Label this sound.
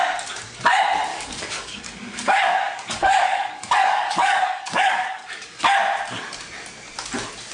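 dog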